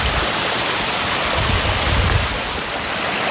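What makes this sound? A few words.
stream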